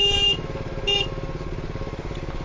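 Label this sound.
vehicle horn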